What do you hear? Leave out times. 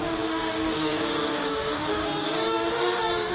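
Four brushless motors (RCTimer 2300 kV) spinning 5x3 carbon props on a 250-size H4 FPV quadcopter, heard from its onboard camera: a loud, continuous hum of several close tones whose pitch wavers up and down with the throttle.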